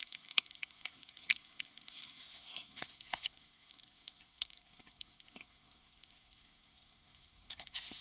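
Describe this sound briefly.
Car driving on a snow-covered road, heard through a camera mounted outside the car: an irregular patter of ticks and crackles over a faint steady hum.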